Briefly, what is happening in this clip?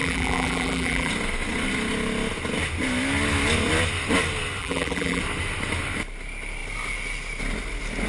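Dirt bike engine heard from the rider's own bike on the trail, its pitch rising and falling several times as the throttle is opened and eased off.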